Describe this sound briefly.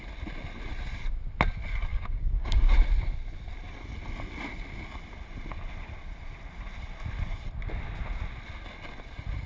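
Snowboard sliding and carving over packed snow, a steady scraping hiss, with wind rumbling on the camera microphone and a few sharp knocks from the handheld camera.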